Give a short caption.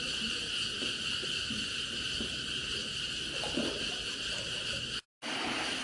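Steady high-pitched chirring of insects, with soft splashing of swimmers in a pool underneath.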